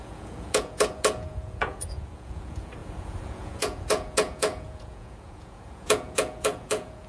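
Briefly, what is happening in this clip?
Hammer striking a punch to drive a transmission main shaft bearing into its case, seating it a little at a time. The metallic taps are sharp and ringing and come in short runs of two to ten, with pauses between the runs.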